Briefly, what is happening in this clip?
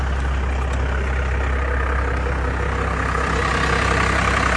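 Cummins 5.9 inline-six turbodiesel in a Ford F800 truck idling steadily, a constant low diesel hum.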